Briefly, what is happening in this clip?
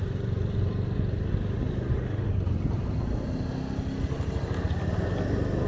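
Ride through city traffic.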